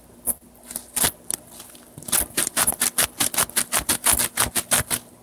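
Light, sharp clicks or taps, a few scattered at first, then from about halfway a quick run of about five a second that stops shortly before the end.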